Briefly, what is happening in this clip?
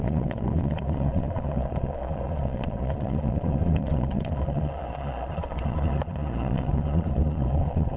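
Mountain bike riding fast down a dirt singletrack: knobby tyres rumbling over the ground with many small rattles and clicks from the bike, under heavy wind buffeting on a bike-mounted camera's microphone, which surges and eases.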